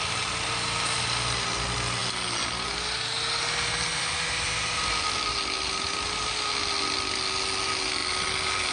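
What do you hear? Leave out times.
Angle grinder raking old mortar out of the joints of a brick wall, the disc grinding steadily through the joint.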